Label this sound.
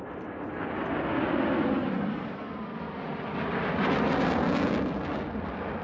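aircraft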